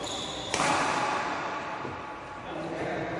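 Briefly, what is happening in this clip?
Badminton rackets striking a shuttlecock in a rally.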